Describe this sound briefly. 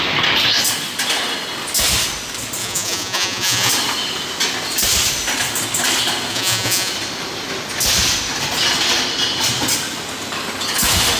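OGB-5SS five-cavity servo-driven PET bottle blow moulding machine running, with steady clatter and hiss.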